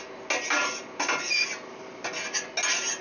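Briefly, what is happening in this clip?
Brittle pieces of freeze-dried egg being scraped and tipped off metal freeze-dryer trays into a plastic zip bag.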